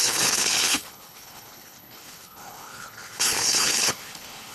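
Stick (arc) welding electrode striking an arc on a rusty steel sprocket: two short bursts of crackling sizzle, each under a second, about three seconds apart.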